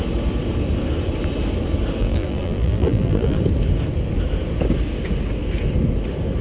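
Wind rumbling on a body-worn action camera's microphone as the wearer moves on foot, with a few faint knocks of footsteps or gear about two and a half to four and a half seconds in.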